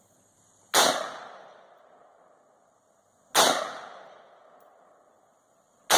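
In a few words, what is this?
rifle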